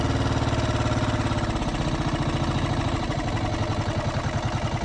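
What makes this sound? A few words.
boat engine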